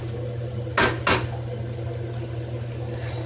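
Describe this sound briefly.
Yaki udon stir-frying in a nonstick wok, turned with a wooden spatula.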